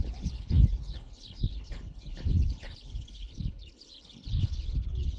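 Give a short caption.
Goats bleating now and then.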